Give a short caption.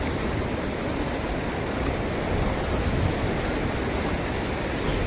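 Floodwater from an overflowing lake running fast across a road, a steady rush of water.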